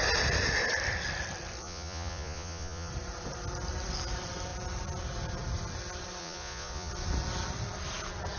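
Wind buffeting the microphone with an uneven low rumble, over a steady faint hum from the boat; a high squeal sounds for the first two seconds.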